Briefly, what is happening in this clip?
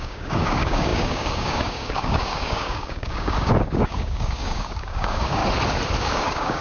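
Wind buffeting the microphone and skis hissing and scraping over lumpy snow on a steep descent.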